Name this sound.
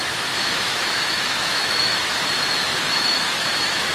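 water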